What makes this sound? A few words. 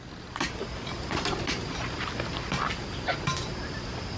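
knock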